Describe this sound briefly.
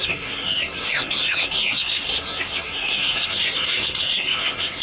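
Young chickens in a wire run peeping and chirping.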